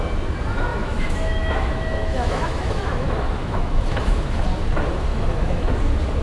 yokohama, walk way to sakuragi subway station
On the walk way to the sakuragi subway station. An automatic japanese voice, the sound of the moving staircase a regular beeping warning sign and passengers
international city scapes - topographic field recordings and social ambiences